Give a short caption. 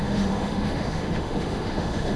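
A vehicle running steadily, engine and road rumble with a low hum and scattered small knocks.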